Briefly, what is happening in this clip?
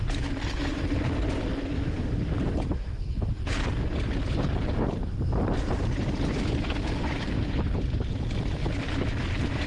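YT mountain bike running fast down a dirt trail: tyres rolling over dirt and wind buffeting the microphone, with a steady hum underneath.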